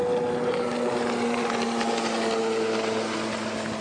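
Engine of a motorized watercraft passing at speed: a steady, loud tone with a slight drop in pitch about two seconds in.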